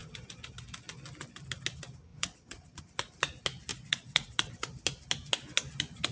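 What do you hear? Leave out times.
Small metal mesh strainer tapped to sift powder over the top of a freshly poured loaf of soap.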